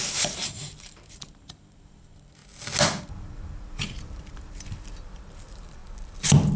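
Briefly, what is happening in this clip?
Kitchen knife slicing through a halved onion on a wooden cutting board: crisp slicing strokes in short runs, broken by sharp knocks of the blade hitting the board, with brief spells of silence between runs.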